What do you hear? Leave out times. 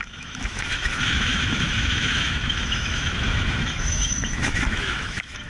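Water rushing past a racing catamaran's hulls, with wind buffeting the microphone.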